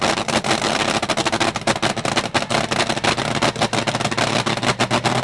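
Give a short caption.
Supercharged V8 of a rear-engine dragster running in the pits, a harsh, crackling, rapid firing that holds steady.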